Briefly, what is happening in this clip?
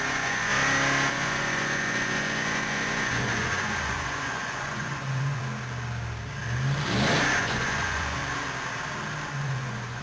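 Ford Crown Victoria's 5.4 V8 running through Dynomax Ultra-Flo SS stainless mufflers.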